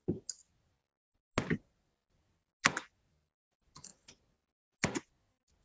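Computer keyboard typing in short bursts of a few keystrokes, about once a second, with brief pauses between.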